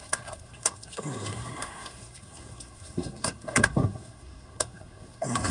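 Engine coolant draining from the radiator's drain petcock into a bucket, trickling and splashing, with several sharp clicks and knocks along the way.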